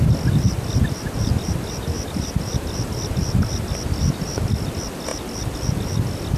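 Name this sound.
insect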